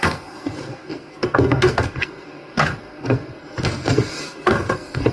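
Chunks of raw carrot being set down one by one in a roasting tray around a pork roast: a series of irregular knocks and clunks.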